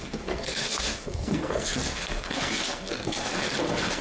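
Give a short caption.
Gift wrapping paper being torn off a cardboard box by hand, in a run of irregular ripping and crinkling bursts.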